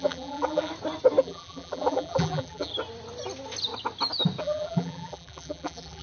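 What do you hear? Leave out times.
Chickens clucking and calling.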